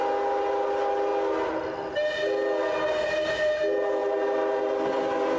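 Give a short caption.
CSX GE ES44AH freight locomotive sounding its multi-chime air horn on approach.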